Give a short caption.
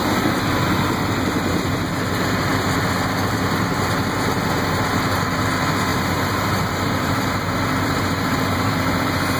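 John Deere tractor's diesel engine running steadily under load, heard from inside the cab while it tows a stuck lorry on a chain through snow.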